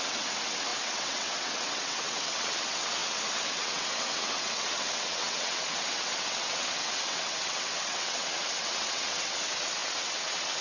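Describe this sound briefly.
Waterfall plunging into a rocky pool: a steady, loud, hissy rush of falling water.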